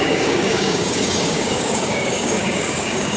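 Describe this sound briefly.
Jet engines running on an airport ramp: a steady turbine whine over a rumbling rush. It comes in several short clips that cut abruptly from one to the next, each at a different level.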